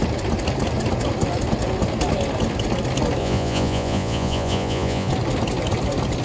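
An engine running steadily with a regular, even clicking beat. Faint voices can be heard in the background.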